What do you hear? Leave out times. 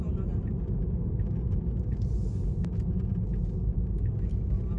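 Car cabin road noise at freeway speed.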